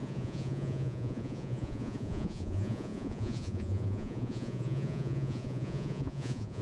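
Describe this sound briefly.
1972 Cadillac's V8 engine running inside the cabin as the car is driven along a rough dirt track, its pitch dropping and rising several times with the throttle. Several sharp knocks break in over the bumps.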